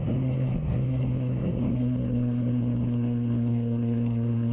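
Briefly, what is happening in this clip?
Toyota Supra MK3 (MA70) 7M-GE straight-six engine running hard under load through a Blitz Nur Spec R aftermarket exhaust, heard from inside the cabin.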